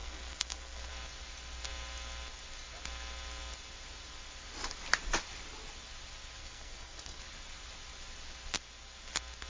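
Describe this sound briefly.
Steady low electrical hum, with scattered sharp clicks and taps from hand soldering work on wires at a tube base.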